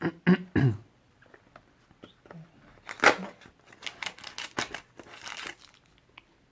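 A cardboard advent-calendar window being torn open by hand, and foil treat packets crinkling, in a run of short rips and rustles with the sharpest rip about three seconds in. A short low murmur of voice comes near the start.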